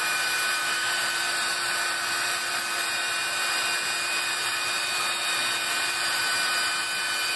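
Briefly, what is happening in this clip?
Bee vacuum running steadily with a whining motor while its hose sucks honey bees off exposed comb in a wall cavity.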